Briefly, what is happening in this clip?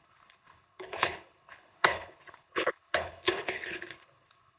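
A metal spoon clinks and scrapes against a glass mixing bowl as it stirs a thick, creamy macaroni, cabbage and apple salad.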